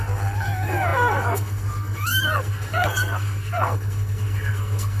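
Young puppies whimpering and squealing. Several high, wavering cries overlap in the first second or so, then single falling whines follow. A steady low hum runs underneath.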